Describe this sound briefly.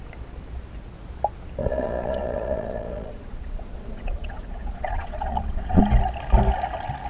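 Muffled sound picked up by a camera under water.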